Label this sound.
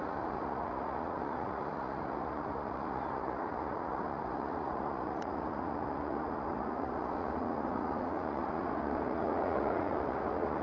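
ambient noise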